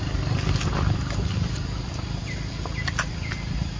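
Long-tailed macaques eating lotus seed pods: scattered small clicks and crackles of handling and chewing over a steady low rumble. A few short high squeaks come between about two and a half and three and a half seconds in.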